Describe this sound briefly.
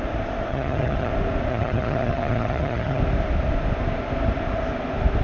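Kriya Yoga Express passenger train running along the line: a steady, loud rumble of wheels and carriages on the track with a steady hum over it.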